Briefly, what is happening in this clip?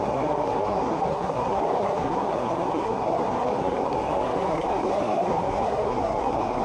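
Steady rushing of the river Lomme in flood, the swollen water flowing fast at an even level.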